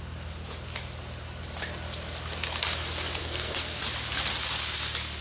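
Crackling and snapping of twigs and branches as a cut tree is pushed over and goes down through the neighbouring trees, the snaps coming thicker and louder from about two and a half seconds in, over a steady low hum.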